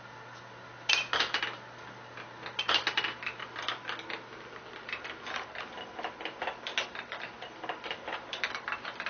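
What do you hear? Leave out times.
Balls rolling and clattering down a switchback track built of wooden KEVA planks: a rapid run of clicks and knocks on wood, with several louder clattering bursts.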